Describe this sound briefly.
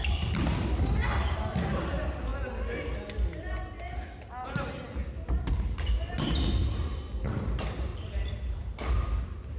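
Badminton doubles rallies on a wooden gym floor: repeated sharp racket strikes on the shuttlecock and players' footfalls, with voices in a large hall.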